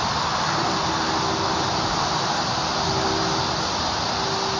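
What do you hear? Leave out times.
Insects chirping steadily in grass.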